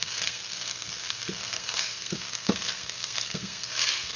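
Ground beef, onion and garlic sizzling in a frying pan while a silicone spoon stirs them, each stroke swelling the hiss, with a few short knocks of the spoon against the pan.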